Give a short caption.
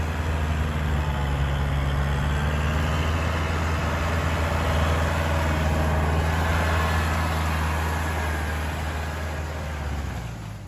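Kubota tractor's diesel engine running under load while its rotary tiller churns wet paddy mud.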